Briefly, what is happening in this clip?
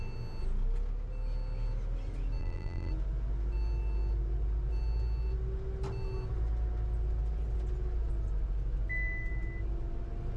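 London bus heard from the driver's cab as it pulls away and drives on, with a low engine rumble and a drivetrain whine that rises and falls with speed.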